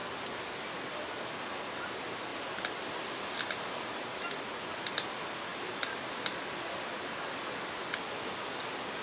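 Irregular, short, sharp clicks of a computer mouse being clicked to move between web pages, about a dozen spread unevenly, with a few close together near the middle and just before the end, over a faint steady hiss.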